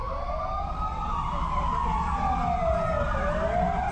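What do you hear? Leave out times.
Several fire-service vehicle sirens wailing together, their slow rising and falling tones overlapping out of step, over a low rumble.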